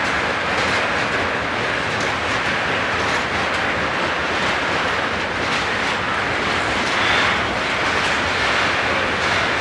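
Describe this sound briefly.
Freight train of railway tank wagons rolling past: a steady rumble of steel wheels on rail, with repeated clicks as the wheelsets cross the rail joints.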